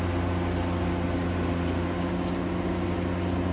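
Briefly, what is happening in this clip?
Caterpillar D9T bulldozer's C18 six-cylinder diesel engine running steadily.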